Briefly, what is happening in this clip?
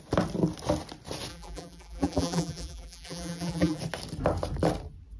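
Slabs of gym chalk being snapped and crushed by hand: a long run of irregular dry crunches and cracks with brief pauses.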